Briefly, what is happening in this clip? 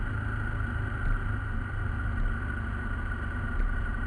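Motorcycle under way on the road: steady engine and road rumble with a steady high whine above it.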